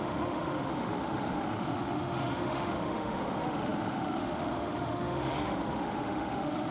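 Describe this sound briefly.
Queued concrete mixer trucks idling, a steady diesel hum with one constant droning tone.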